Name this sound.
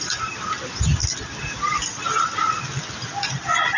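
rooster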